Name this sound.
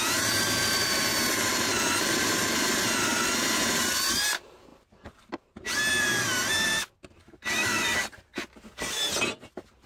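drill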